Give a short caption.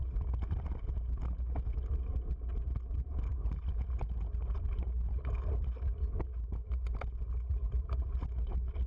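Mountain bike ridden fast over a rocky dirt trail, heard through a GoPro: a steady low rumble of wind and ride vibration on the microphone, with frequent small clicks and rattles as the tyres and bike hit stones and bumps.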